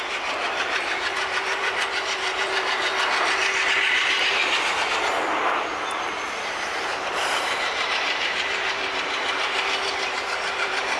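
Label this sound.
diesel locomotive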